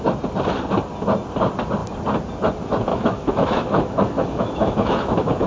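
Open-sided passenger cars of a steam train rolling past close by, their wheels clattering over the track in a dense, uneven stream of knocks.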